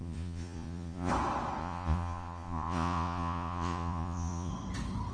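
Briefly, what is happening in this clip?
Racquetball rally.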